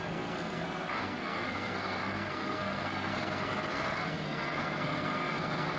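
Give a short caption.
Heavy diesel truck engine running steadily, with a few sharp knocks.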